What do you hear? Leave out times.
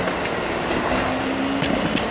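KiHa 40 diesel railcar running close by and drawing away.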